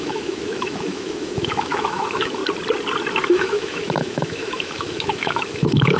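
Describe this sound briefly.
Muffled underwater water noise as heard by a submerged camera.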